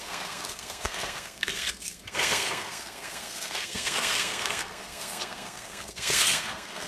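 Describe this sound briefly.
Hands crushing and crumbling chunks of cornstarch into powder.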